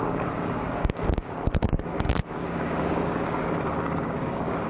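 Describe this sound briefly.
UH-60 Black Hawk helicopter flying by.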